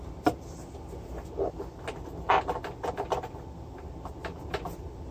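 A rag being rubbed over a turntable's centre spindle to clean off baked-on crud, with short rubbing scrapes and scattered clicks as fingers handle the spindle and deck.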